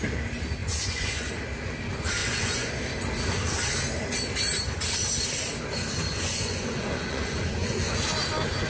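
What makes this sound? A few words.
freight train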